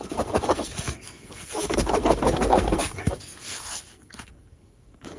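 Handling of a cloth-covered cardboard box: a tap, then card scraping and rubbing against card as the fabric outer box is slid off the inner card box, loudest in the middle before it goes quiet.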